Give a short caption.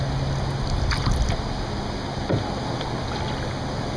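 Canoe being paddled on a lake.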